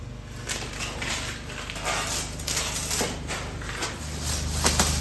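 Paper transfer tape being peeled off a freshly applied vinyl decal, an irregular crackling rustle. About four seconds in, a low steady hum comes in.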